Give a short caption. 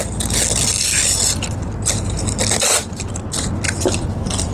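Tissue paper and card rustling and crinkling as hands tuck a piece of tissue under a journal page.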